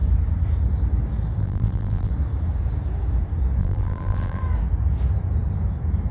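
Steady low rumble of outdoor background noise, with one short, slightly arching animal call about four seconds in and a faint click just after.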